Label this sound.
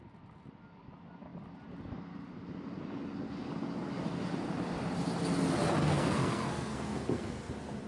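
turboprop aircraft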